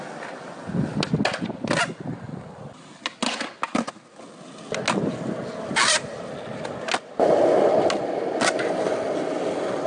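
Skateboard at a concrete skatepark: sharp clacks of the board popping and landing on ledge tricks, about eight times, over wheels rolling on concrete. About three-quarters of the way in, a louder steady rolling begins and then cuts off suddenly just before the end.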